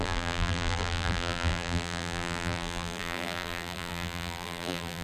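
Wind buffeting the microphone over the rolling noise of a mountain bike on a dirt singletrack, heavier for about the first two seconds, then easing.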